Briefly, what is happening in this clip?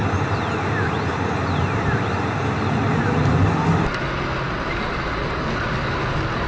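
Steady road and engine noise heard inside a moving car.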